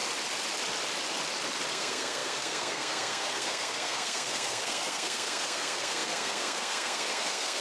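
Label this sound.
river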